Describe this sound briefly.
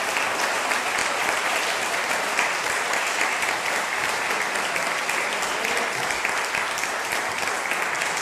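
Audience applauding steadily, a dense clatter of many hands clapping.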